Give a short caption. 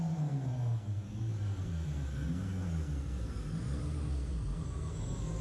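Turbocharged Honda Civic Si's 2.4-litre four-cylinder running on a chassis dyno, rising and falling in pitch through several gear changes.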